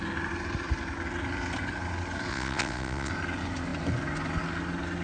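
A boat motor running with a steady low hum; a second, slightly higher steady tone joins about three and a half seconds in.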